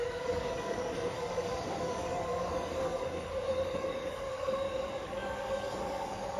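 E531 series electric commuter train running past on the adjacent track: a steady whine with fainter higher overtones over the rumble of its wheels. A second train comes in on the other track near the end.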